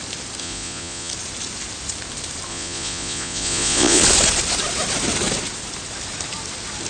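Feral pigeons: a sudden burst of wing flapping about four seconds in, the loudest sound, followed by low pigeon cooing lasting about a second and a half.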